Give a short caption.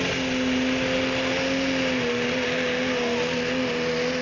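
Turbo-diesel pulling pickup's engine held at full throttle under the load of a pulling sled: one high-revving drone holding nearly steady pitch, over the hiss of tyres spinning in dirt.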